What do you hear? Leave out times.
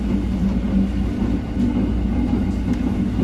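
Inside a moving passenger train: a steady low drone from the train's drive and running gear.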